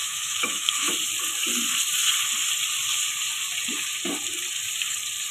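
Raw chicken pieces sizzling steadily in hot oil with browned onions in a steel pot, turned now and then with a wooden spoon, at the stage where the chicken is fried in its own released water until it turns white.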